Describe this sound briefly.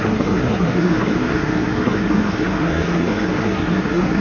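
Steady vehicle engine rumble with a constant low hum.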